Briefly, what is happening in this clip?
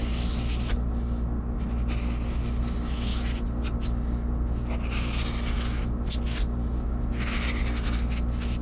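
A blade scraping and cutting through thread wound tightly on a spool, with a few sharp clicks over a loud steady hum.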